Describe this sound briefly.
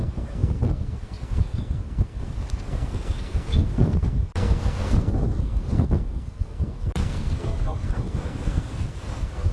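Strong wind buffeting the microphone on the deck of a moving harbour tour boat, over the rush of water from the boat's wake.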